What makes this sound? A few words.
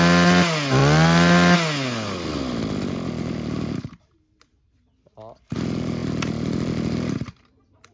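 brush cutter engine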